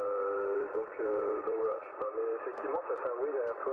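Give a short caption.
A voice talking steadily, received over a Yaesu FT-450 HF transceiver in upper sideband. It sounds thin and narrow, with no bass or treble.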